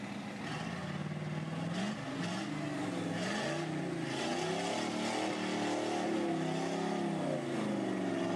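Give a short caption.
Lifted Chevrolet pickup's 350 small-block V8 revving up and down again and again as the truck churns through deep mud on tractor tires.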